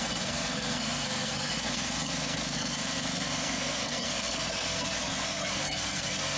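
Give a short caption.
Pressure washer's engine running steadily under the hiss of water jetting from a rotary surface cleaner's spinning spray bar onto concrete.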